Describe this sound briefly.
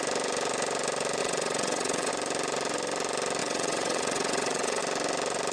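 Action Army AAP-01 airsoft gas blowback pistol firing full auto on compressed air fed through a regulator and hose. It is one long, unbroken burst, a very fast steady rattle of shots and slide cycling.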